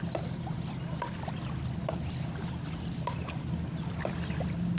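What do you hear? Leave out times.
A ball being struck back and forth with paddles in a rally.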